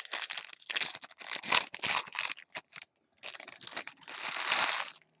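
The foil wrapper of a 2019 Topps Chrome hobby pack being torn open and crinkled by hand: a run of crackling tears for about three seconds, then a longer crinkle that stops shortly before the end.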